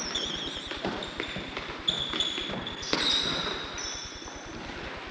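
A basketball bouncing on a hardwood gym floor, a few scattered bounces, with short wavering squeaks of players' sneakers as they cut and stop.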